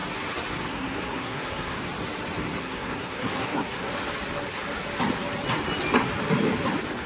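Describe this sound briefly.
CNC tube bending machine working through a bend.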